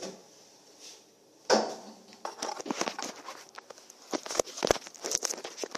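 The last chord of a nylon-string classical guitar dies away, then a single knock and a run of close rustling, clicking handling noise as the recording phone or camera is picked up and moved.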